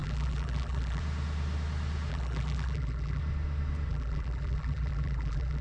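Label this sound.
generator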